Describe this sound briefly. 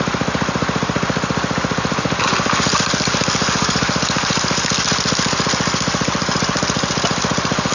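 Small gas engine of the water pump feeding a high banker running steadily, with water rushing through the sluice and a few sharp clicks now and then.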